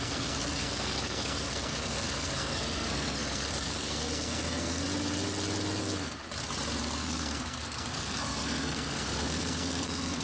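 Big-block Ford V8 of a lifted mud truck running over a steady hiss. It revs up with a rising pitch about five seconds in, breaks off briefly, then carries on at a steady lower run.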